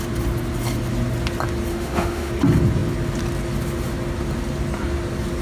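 Hands handling a rusted drum brake on a truck's front hub: a few small clicks and one sharper knock about two and a half seconds in, over a faint steady hum.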